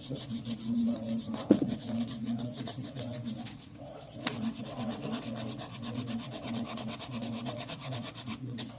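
Pencil shading on paper: faint, rapid back-and-forth strokes of graphite rubbing across the sheet, with one light knock about one and a half seconds in.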